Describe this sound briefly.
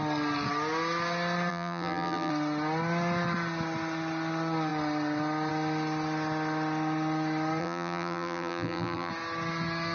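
Radio-controlled aerobatic model airplane's engine buzzing overhead, its pitch swinging up and down again and again as the plane manoeuvres.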